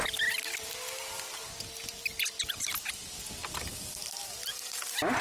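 Foam and paper packaging rustling and crinkling as it is pulled off a folding e-bike, with a run of small sharp crackles in the middle.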